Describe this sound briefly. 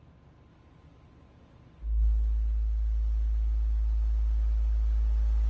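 A car-audio subwoofer system in a pickup truck plays one steady, very loud low bass tone for an SPL meter run at about 155 dB, driven by roughly 2,100 watts.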